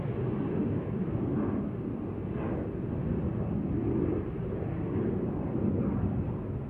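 Distant jet engine noise from a Boeing 737-700's CFM56 engines on the runway: a steady low rumble with a rushing hiss, easing slightly near the end.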